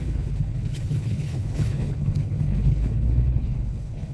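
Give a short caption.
Car interior noise while driving: the engine and tyres give a steady low rumble.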